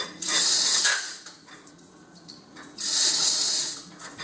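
Hand-tool work on the disassembled Orenda 14 turbojet: two bursts of rapid mechanical ratcheting, each about a second long, over a low steady hum.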